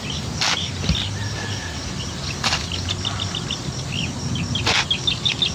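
Shovel blade scraping into loose soil, three short strokes about two seconds apart, with faint bird chirps in between.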